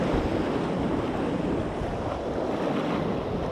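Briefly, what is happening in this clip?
Whitewater rapids rushing and splashing around a kayak, heard up close at water level with spray hitting the microphone.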